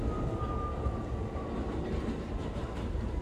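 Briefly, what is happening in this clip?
Bombardier R62A subway car running along the track, heard from inside the car: a steady, dense rumble of wheels and car body.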